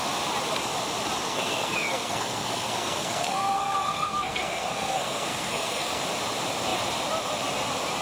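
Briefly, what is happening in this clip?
Steady rush of water cascading over a ledge into a churning channel, with voices calling out faintly now and then.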